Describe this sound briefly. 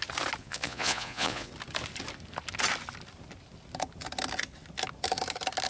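Plastic wrapping crinkling and rustling as a shrink-wrapped bundle of compressed sawdust firewood logs is handled and opened, with light knocks and taps throughout.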